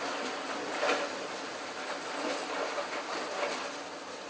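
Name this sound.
cow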